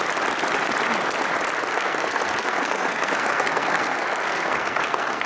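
A large seated audience applauding, many hands clapping in a steady dense patter.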